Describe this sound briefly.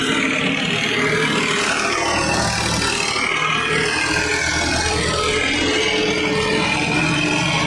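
Tractor engine running steadily as the tractor drives, heard close up from the driver's seat.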